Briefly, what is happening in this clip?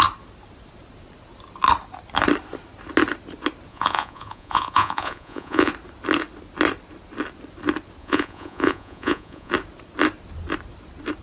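Dry white clay being bitten and chewed.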